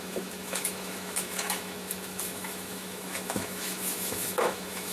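Light handling noise of an appliance power cord being unwound and moved about, with scattered soft clicks and rustles and one sharper knock about four and a half seconds in, over a faint steady hum.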